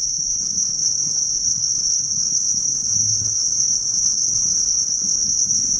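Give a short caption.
A steady, high-pitched chorus of insects that holds one pitch without a break.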